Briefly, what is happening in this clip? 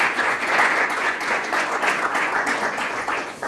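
Audience applauding.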